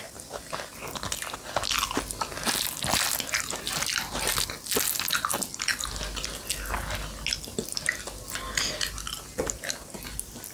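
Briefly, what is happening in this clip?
Close-miked eating sounds: rice and curry chewed, with many small irregular clicks and crackles, and fingers mixing the food on a steel plate.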